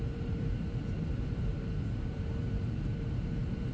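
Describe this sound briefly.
Cabin noise of a Boeing 737-700 on approach: a steady rumble of airflow and its CFM56-7B engines, with a steady droning tone running through it.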